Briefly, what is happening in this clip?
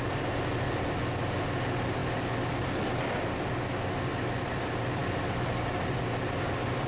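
Ship's engine-room machinery running steadily: a loud, even drone with a deep hum and a few steady whining tones over it.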